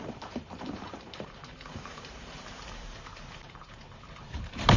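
Footsteps crunching through fresh snow, a dense run of small irregular crackles and crunches. Near the end comes a sudden loud rustle.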